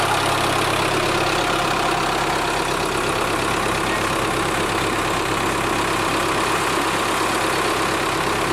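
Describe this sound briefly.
Belarus 510 tractor's diesel engine running steadily while it drives a large tube-well pump through a drive shaft.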